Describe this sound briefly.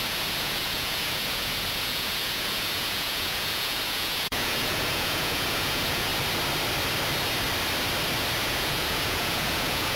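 Mount Washington Cog Railway coal-fired steam locomotive heard from inside its cab while it works, a loud, steady hiss of steam and running gear.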